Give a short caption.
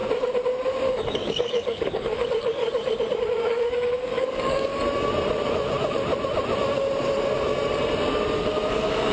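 Electric go-kart motor whining under a steady rush of noise. The whine rises in pitch as the kart speeds up and falls as it slows for corners, several times over.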